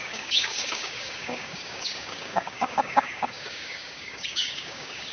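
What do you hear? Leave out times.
Domestic hens clucking: short calls scattered throughout.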